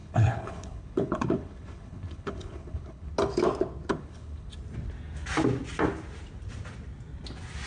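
Handling noise: light clicks, knocks and rubbing in several short clusters, the loudest about three and a half seconds in.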